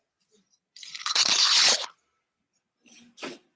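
Loud scraping and rustling close to the microphone for about a second, the noise of someone getting up and moving away from the computer, then a shorter, softer scrape and a knock near the end.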